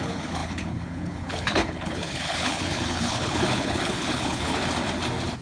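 Hydraulic crawler excavator with a scrap grapple working a pile of scrap metal: the diesel engine runs steadily under a clatter and crunch of metal. There is one sharp crash about one and a half seconds in, and the sound drops quieter just before the end.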